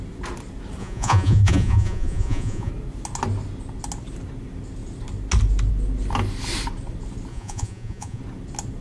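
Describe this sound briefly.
Irregular clicking of a computer keyboard and mouse.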